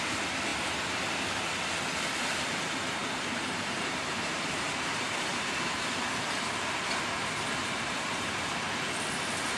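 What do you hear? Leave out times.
Freight train of flat wagons loaded with coils of rolled steel sheet rolling past on the rails in a steady rumble.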